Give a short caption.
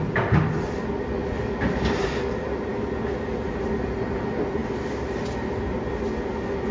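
Steady hum of kitchen machinery.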